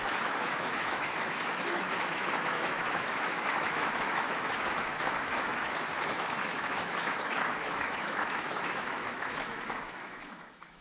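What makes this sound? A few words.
applause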